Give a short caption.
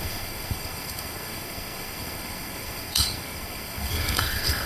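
Small titanium framelock flipper knife on a bearing pivot being handled, with a few sharp, thin metallic clicks as the blade snaps open and locks.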